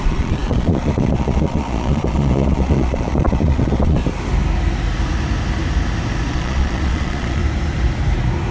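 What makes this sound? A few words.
car interior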